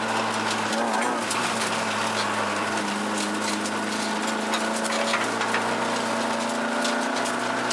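Rally car engine heard from inside the cabin, running at steady, nearly unchanging revs, over constant tyre and road noise with scattered small clicks and rattles.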